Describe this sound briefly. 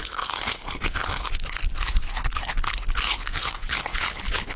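A border collie crunching and chewing through the crisp shell of a whole roasted prawn close to the microphone: a dense, continuous run of crackling bites.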